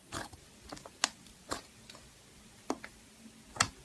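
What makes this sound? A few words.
slime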